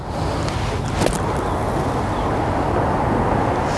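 Golf club stabbing down into bunker sand to pop out a plugged ball: one sharp impact about a second in, over steady outdoor background noise.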